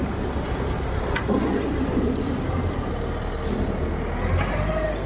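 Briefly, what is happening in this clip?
Lonking forklift engine running steadily, with a few sharp metal knocks and clatters.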